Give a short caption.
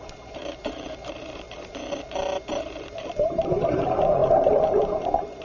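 Underwater sound of a scuba diver breathing.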